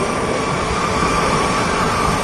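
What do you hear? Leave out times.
Electric multiple-unit commuter train of Mallorca's SFM network arriving and running slowly past close by. Its traction motors give a steady whine of several high tones over the rumble of the wheels.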